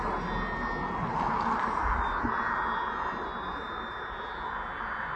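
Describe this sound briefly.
A passing car's road noise fading away as it drives off, with a faint steady whine from the small electric motor and propeller of a RC plane flying overhead.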